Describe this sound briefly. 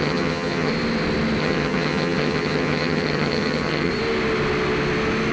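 Syma X5C quadcopter's four small brushed motors and propellers whining loudly, picked up right beside them by its onboard camera. The pitch wavers slightly as the throttle changes.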